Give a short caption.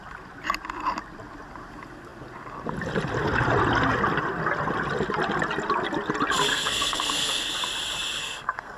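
Scuba diver breathing through a regulator.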